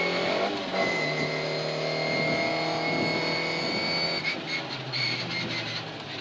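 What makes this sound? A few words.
car engine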